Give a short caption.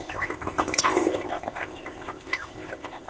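Domestic chickens clucking in many short, scattered calls as they crowd in to be fed bread.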